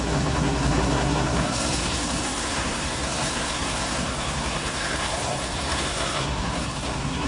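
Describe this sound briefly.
Engine driving a homemade bandsaw mill, running steadily as a teak log is fed through the blade.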